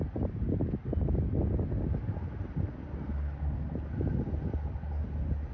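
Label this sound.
wind noise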